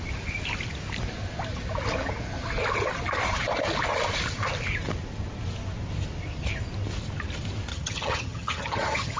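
Shallow stream water splashing and sloshing as a person wades and moves through it, busiest about two and a half to four and a half seconds in. A few wet steps and splashes on mud follow near the end.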